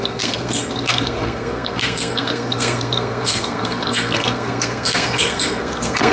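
Yarn loops being lifted over the pegs of a circle knitting loom to form a hat cuff: faint, irregular clicks and rustles, with one slightly louder click near the end.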